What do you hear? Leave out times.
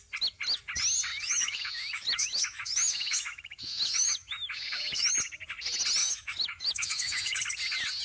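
Dense, noisy chorus of many small songbirds chirping and twittering over one another without pause. It is a bird-lure (suara pikat) recording of agitated small birds.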